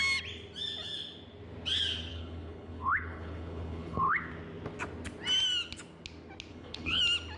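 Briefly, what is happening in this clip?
Indian ringneck parakeets calling: repeated harsh squawks and quick rising chirps, coming in clusters with short pauses between.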